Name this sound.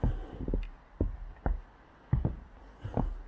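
footsteps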